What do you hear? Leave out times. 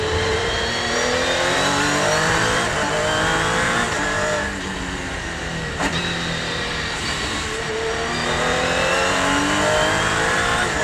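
Revolution 500 race car's engine heard from the cockpit, its pitch climbing again and again as it accelerates through the gears and dropping as it slows for corners, with a few short sharp pops along the way.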